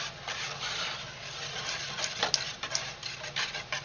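A stainless steel wire whisk beating thick raw soap batter of lye and oils in a large roaster pot. It makes a continuous wet swishing with scattered sharp clicks of the wires against the pot. This is the hand-blending of hot-process soap batter to an even emulsion.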